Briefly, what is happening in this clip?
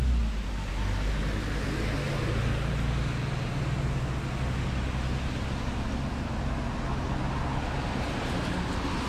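Road traffic of double-decker buses and cars on a wet road: steady low engine running with tyre hiss.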